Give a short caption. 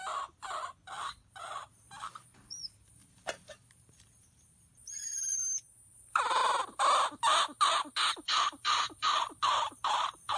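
Orphaned infant vervet monkey crying.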